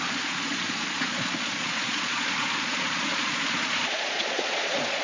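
Mountain stream water rushing over rocks, a steady, dense hiss.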